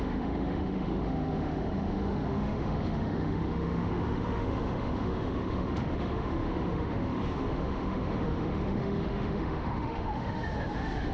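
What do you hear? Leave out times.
Go-kart engine running hard while lapping a track.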